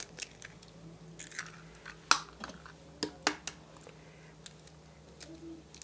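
Raw eggs tapped against a spoon and their shells broken open by hand: a series of sharp clicks and crackles, the loudest about two seconds in.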